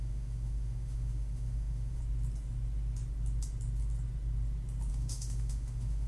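Computer keyboard typing: scattered faint key clicks at an irregular pace, over a steady low hum.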